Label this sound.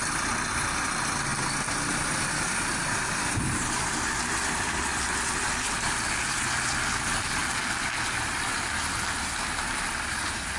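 garbage truck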